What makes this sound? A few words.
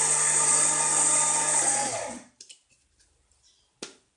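mixer grinder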